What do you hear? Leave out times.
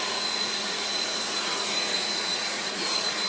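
Handheld hair dryer running steadily, a rushing airflow with a thin high whine, blow-drying freshly washed hair.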